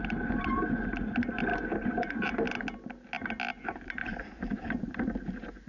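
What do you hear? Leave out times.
Mountain bike rolling fast down a gravel road: steady wind noise on the microphone and tyre rumble.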